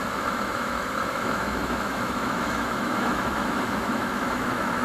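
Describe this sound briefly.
Motorcycle engine running steadily while cruising, mixed with wind and road noise on the microphone.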